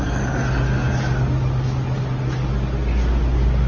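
A steady low mechanical hum, getting a little louder toward the end, with a few faint ticks.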